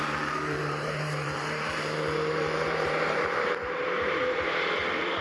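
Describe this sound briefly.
Fiat 125p rally car's four-cylinder engine revving hard as the car accelerates through a bend and away down the stage.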